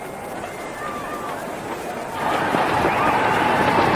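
Cricket stadium crowd murmuring, then swelling into a loud cheer about two and a half seconds in as the batsman hits a big shot.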